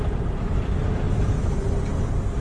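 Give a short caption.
A livestock truck's diesel engine running steadily as the truck is moved into its parking position.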